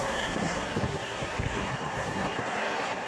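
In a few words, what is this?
train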